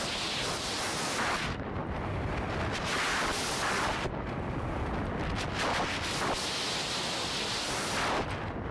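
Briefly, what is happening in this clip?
Wind buffeting the microphone in a loud, continuous rumble during a fast run down a ski slope, with four long surges of hiss from edges scraping over the packed snow.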